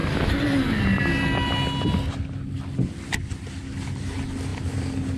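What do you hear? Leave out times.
Bow-mounted electric trolling motor humming steadily.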